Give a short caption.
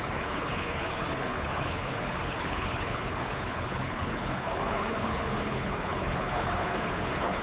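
Steady background noise with a low hum and rumble, at an even level throughout.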